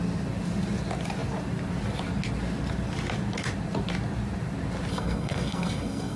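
Plastic acrylic paint tubes being shuffled and set down on a wooden tabletop: scattered light clicks and taps, the loudest a knock near the end, over a low steady hum.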